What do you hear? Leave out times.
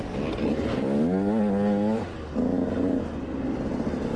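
Dirt bike engines revving as the bikes ride.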